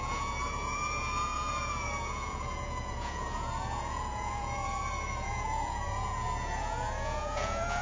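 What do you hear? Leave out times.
Several fire truck sirens sound at once, their tones overlapping and slowly rising and falling.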